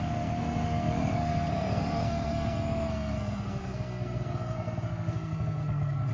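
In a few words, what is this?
snowmobile engine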